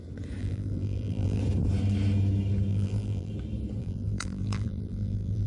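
A motor running steadily in the background with a low, even hum, swelling for a moment about one and a half seconds in. Two sharp clicks come a little past the middle.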